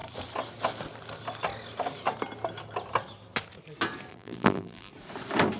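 Irregular metal clicks and clanks of a drive belt being worked by hand onto the pulley of a two-wheel walking tractor's engine, the engine not running.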